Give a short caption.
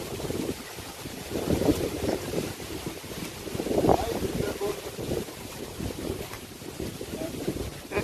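Wind buffeting a phone microphone in uneven gusts while walking, with footsteps on loose stones.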